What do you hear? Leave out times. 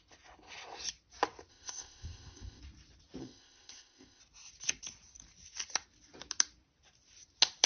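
Paper leaflets and card inserts from an AirPods 3 box being unfolded, leafed through and shuffled by hand, rustling and flapping.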